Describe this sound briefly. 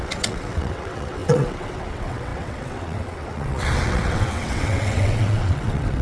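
Vehicle engine idling with a steady low rumble, broken by scattered knocks and clicks of handling.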